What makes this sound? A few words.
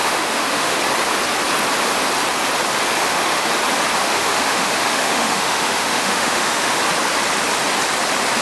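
river rapids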